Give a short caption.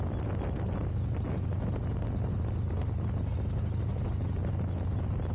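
2007 Harley-Davidson FXDC's Twin Cam 96 V-twin running steadily at highway cruising speed, with wind rushing over the microphone.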